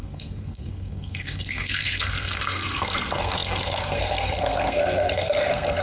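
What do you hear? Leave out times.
Water pouring in a steady stream from one glass pitcher into another, its gurgling tone creeping slightly higher as the receiving pitcher fills.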